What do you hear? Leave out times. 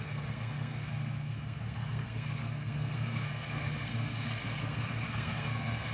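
Claas Medion 330H combine harvester working in standing wheat, its engine and threshing machinery giving a steady, unbroken drone that grows slightly louder as the machine approaches.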